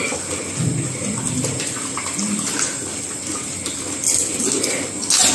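People eating pani puri: mostly faint at first, then a few short wet slurping noises in the last two seconds as the spiced water is sucked from the filled puris.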